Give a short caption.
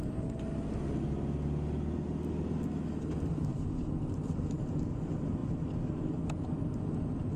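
A car driving at steady road speed, heard from inside the cabin: a continuous low rumble of engine and tyre noise.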